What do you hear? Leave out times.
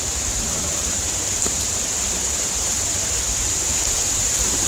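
Steady high-pitched chirring of insects in the woods, with a few faint ticks of twigs and vines being woven into a basket.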